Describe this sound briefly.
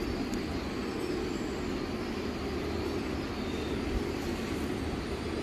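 Steady low mechanical rumble.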